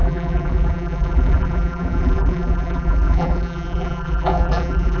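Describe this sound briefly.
Doosan crawler excavator's diesel engine running steadily as the machine swings its boom round and lowers the bucket onto the trailer deck.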